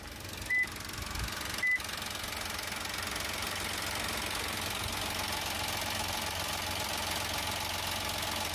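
Toyota Raize's 1KR-VET 1.0-litre turbocharged inline three-cylinder engine idling steadily, heard with the bonnet open. Three short high beeps about a second apart come near the start.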